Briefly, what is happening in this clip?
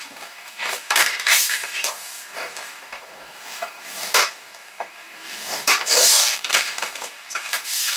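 Cardstock being scored on a ridged scoring board: a few short scraping strokes as a scoring tool is drawn along the board's grooves, with sharp taps and clicks as the card is set down, lined up and the tool knocks the board.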